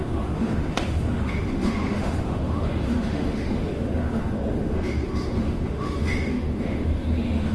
Grocery store.
Recorded with Zoom H4n
Nova Gorica, Slovenia, 6 June 2017